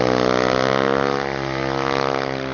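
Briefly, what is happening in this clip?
A lone speedway bike's single-cylinder 500 cc engine lapping the shale track, its pitch rising and falling as the throttle is opened and shut.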